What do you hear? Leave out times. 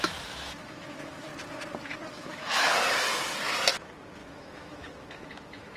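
A metal ladle stirs and scrapes sizzling sauce in a steel wok over a wood fire. The sizzle comes in two long stretches, with sharp clinks of ladle on wok.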